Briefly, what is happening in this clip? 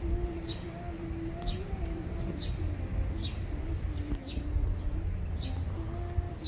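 Small birds chirping repeatedly in short high calls over a steady low background rumble.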